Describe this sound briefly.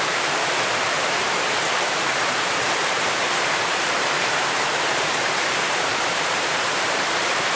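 Shallow mountain stream rushing over rocks in small rapids: a steady, even rush of water with no change in level.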